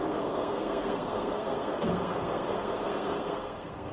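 Steady street noise of traffic and vehicle engines, with one brief sharp click about two seconds in.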